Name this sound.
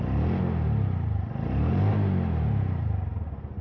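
motorcycle engine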